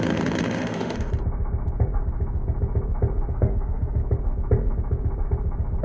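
Rovan Baja RC buggy's two-stroke petrol engine running at high revs for about a second, then, after a sudden change in the sound, idling with a low, even pulsing and faint ticks about twice a second.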